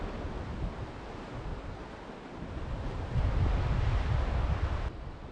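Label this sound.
wind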